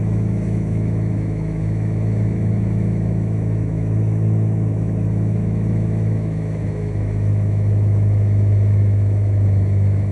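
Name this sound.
motorboat engine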